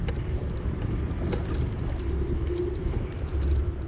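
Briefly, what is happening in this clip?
Steady low rumble of a moving vehicle, with a few faint clicks and rattles.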